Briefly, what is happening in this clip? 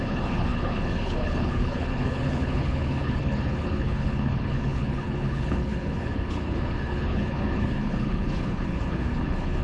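Steady drone of a fishing vessel's engines and machinery, a low rumble with several constant hum tones, with a few faint ticks.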